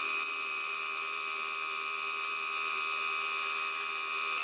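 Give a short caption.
A small high-speed electric motor running with a steady high whine.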